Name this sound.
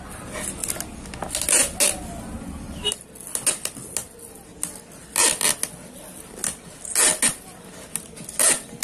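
plastic pot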